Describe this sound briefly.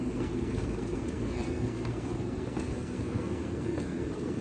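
Steady low outdoor rumble of wind on a phone microphone mixed with street noise.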